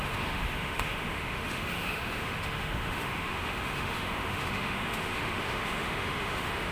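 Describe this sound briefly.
Outdoor roadside ambience.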